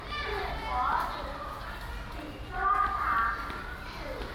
Puli Elementary School, Nantou County - In Elementary School
In Elementary School, Cleaning time ㄝ